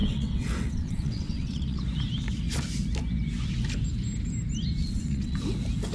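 Outdoor field ambience: a steady low rumble with small birds chirping in the background, and a couple of soft rustles about three and six seconds in.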